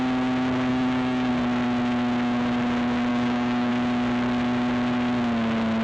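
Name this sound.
model airplane motor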